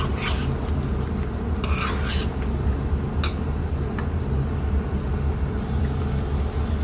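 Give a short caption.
A white plastic spoon stirring a simmering chicken and potato curry in a nonstick pan.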